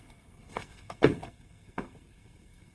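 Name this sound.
handling noise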